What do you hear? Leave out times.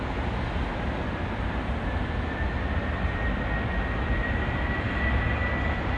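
Boeing 737-800's CFM56-7B turbofan engines at takeoff thrust during the takeoff roll.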